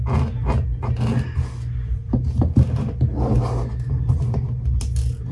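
Small scattered clicks and rattles of rhinestones being swept with a little brush around a rhinestone tray, over a steady low hum.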